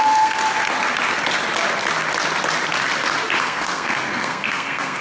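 Audience applauding: dense, steady clapping from a seated crowd, with a short held high tone near the start.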